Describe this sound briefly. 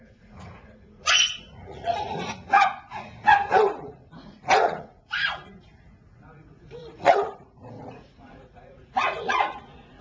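Dog barking in play, many short sharp barks often coming in quick runs of two to four.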